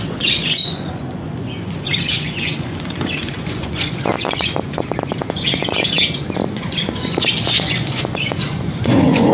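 Birds chirping in short high calls, with a fast run of clicks about three and a half to five and a half seconds in like wings flapping, and a louder rush of noise at the very end.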